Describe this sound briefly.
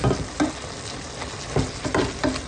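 Ojingeo-samgyeopsal bulgogi (squid and pork belly in red chilli sauce) sizzling as it stir-fries in a frying pan, a steady hiss.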